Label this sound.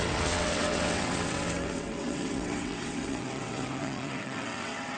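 race car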